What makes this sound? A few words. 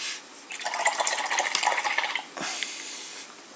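paintbrush rinsing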